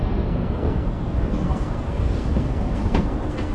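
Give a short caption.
Steady low rumble of a moving escalator being ridden down.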